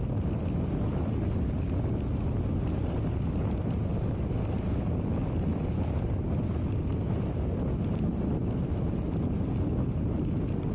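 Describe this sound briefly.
Steady tyre and wind noise from a moving car, an even low rush that does not change.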